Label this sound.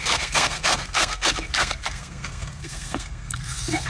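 trowel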